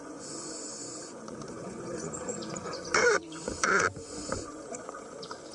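Underwater sound of a scuba diver's exhaled bubbles from a regulator: two loud bubbling bursts about three seconds in, over a steady underwater hiss.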